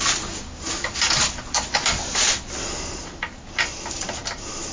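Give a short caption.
Scattered light clicks and taps of small metal fixing hardware, nuts and bolts handled and fitted at the metal base of a benchtop drill press.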